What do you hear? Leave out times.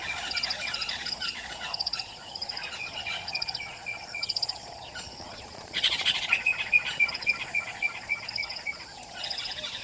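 Wild birds calling.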